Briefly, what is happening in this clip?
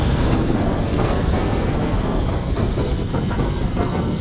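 Airflow buffeting the microphone of a paraglider in flight: a steady rush of wind noise, with a thin high whistle that wavers slightly in pitch.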